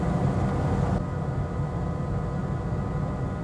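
Steady low hum with a hiss above it and a few faint steady tones; the hiss drops abruptly about a second in, and no distinct event stands out.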